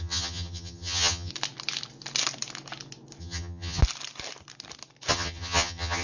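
Wrapper of a basketball trading-card fat pack crinkling and tearing as it is pulled open by hand, with a short thump about four seconds in.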